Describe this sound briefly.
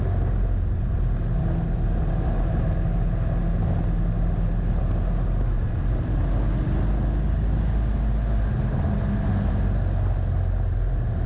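Harley-Davidson Dyna Low Rider's V-twin engine running hard on track, with wind rushing over the bike.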